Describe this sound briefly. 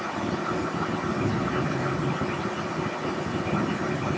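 Steady, quiet background noise with a faint hum and no distinct events: the room tone of the recording.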